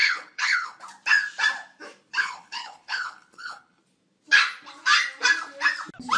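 A small puppy yapping rapidly at its own reflection in a mirror: short, high-pitched barks about three a second, breaking off for a moment about four seconds in, then starting again.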